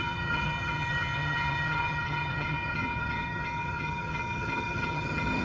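Railroad grade-crossing warning bell ringing steadily as the gates rise, cutting off shortly before the end, over the low rumble of the freight train moving away.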